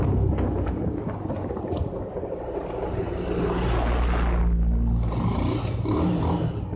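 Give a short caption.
Bajaj Pulsar motorcycle's single-cylinder engine running under way, with rushing wind noise.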